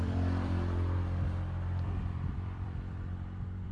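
An engine running steadily with a low hum, easing off slightly near the end.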